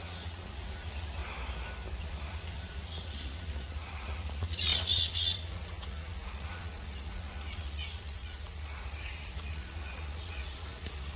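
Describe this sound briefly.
Steady high-pitched drone of an insect chorus, with a low rumble underneath and a few faint short chirps.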